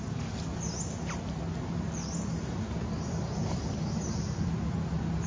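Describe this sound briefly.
A small bird calling.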